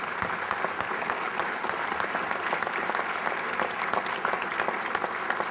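Audience applauding: many hands clapping together, with single sharp claps standing out from the rest.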